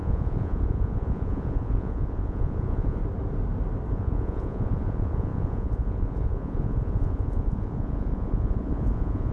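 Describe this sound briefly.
Steady low road rumble heard from inside a moving car's cabin: tyre and engine noise while driving.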